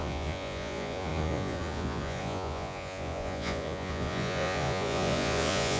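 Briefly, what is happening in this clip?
Suzuki Gixxer SF motorcycle's single-cylinder engine running at low speed on a rough dirt trail, heard with wind noise.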